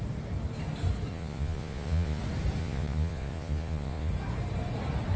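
Wind buffeting the microphone: a low, uneven rumble with no clear tone.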